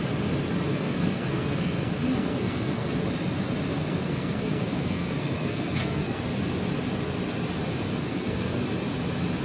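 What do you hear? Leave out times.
Steady rumble and hiss inside a city tram.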